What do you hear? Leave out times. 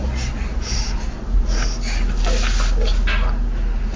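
Pug puppies snorting and breathing noisily through their short noses as they wrestle and mouth a plush toy lying down.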